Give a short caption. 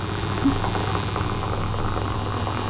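Steady hiss of background noise with a low hum and a thin high whine, with scattered faint clicks throughout.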